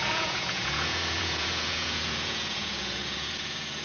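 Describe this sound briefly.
Old car's engine running with road noise, heard from inside the car.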